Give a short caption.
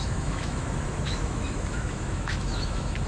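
Outdoor street-park ambience: a steady low rumble with birds chirping and scattered sharp clicks.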